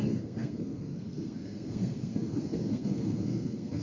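Airliner cabin noise: a steady low rumble of jet engines and airflow, heard from inside the passenger cabin.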